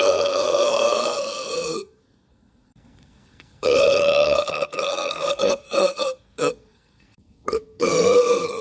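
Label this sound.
burp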